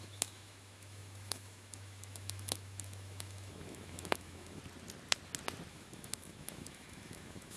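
Small campfire of twigs and burnt log ends crackling, with irregular sharp pops, as the leftover wood is burnt down to ash. A low steady hum underneath stops about four seconds in.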